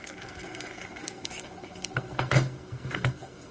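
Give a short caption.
Plastic syringes filled with glitter clay being handled: irregular sharp clicks and taps as they are picked up, pressed and set down on a hard surface, between quieter stretches while the plungers push the clay out.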